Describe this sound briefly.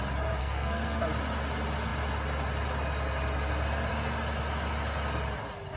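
Wheeled excavator's diesel engine running as the bucket digs.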